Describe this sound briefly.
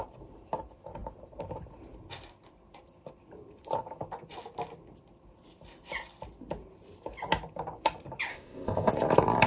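Scattered light taps and clicks of a parakeet's feet and beak and a hollow plastic ball on a wooden tabletop.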